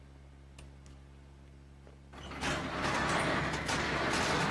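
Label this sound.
roller shutter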